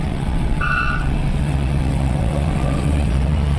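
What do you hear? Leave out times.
Road traffic: motor vehicle engines running steadily.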